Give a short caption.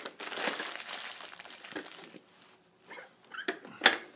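A boxed pop-up toy handled by a baby: its cardboard and plastic packaging crinkling and rustling, with several sharp clicks and knocks.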